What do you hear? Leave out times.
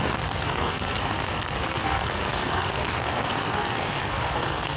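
Heavy rain falling steadily, with individual drops ticking on nearby surfaces.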